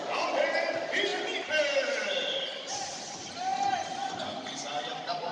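Gym game sound: unintelligible voices and shouts from spectators and players echo around the hall, while a basketball bounces on the court.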